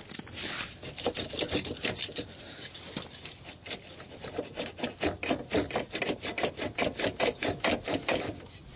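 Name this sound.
power tool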